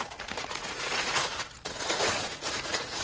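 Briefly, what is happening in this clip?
A plastic mailing envelope and paper wrapping crinkling and rustling continuously as a package is unwrapped by hand, with many small crackles throughout.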